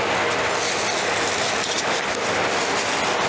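Steady, loud rushing noise of running machinery, with a few light clicks around the middle.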